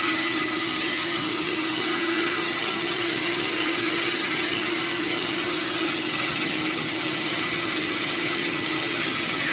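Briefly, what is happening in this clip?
Vacuum cleaner running steadily, its hose attachment sucking dust from around a refrigerator's compressor and condenser fan: a constant rush of air with a steady motor whine.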